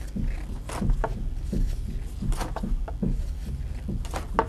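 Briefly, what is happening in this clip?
Pokémon trading cards handled in gloved hands: scattered light clicks and soft rustles as cards are slid and held up one after another, over a low steady hum.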